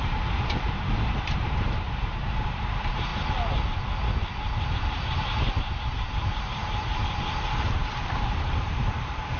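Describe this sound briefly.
Wind rushing over the microphone of a camera on a road bike ridden fast, a loud steady rumble, with a thin steady whine running under it.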